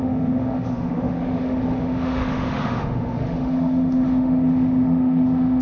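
Restroom ventilation fan running with a steady droning hum, one strong low tone over it. About two seconds in, a short breathy exhale of smoke.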